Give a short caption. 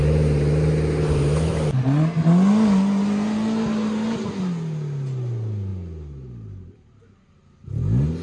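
Off-road vehicle's engine revving, its pitch climbing and falling several times.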